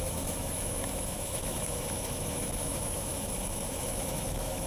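Snowplow dump truck's engine running steadily while the truck drives and plows snow, heard from inside the cab: a loud, even low rumble with a faint steady whine above it.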